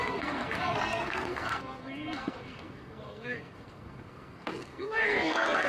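A baseball bat striking a pitched ball: one sharp crack near the end, followed at once by excited shouting voices. Voices chatter before it.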